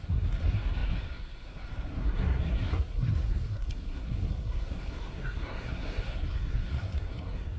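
Wind rushing over the action camera's microphone and a BMX bike's tyres rolling over concrete while riding through a skatepark bowl: a steady low rumble with a few light knocks.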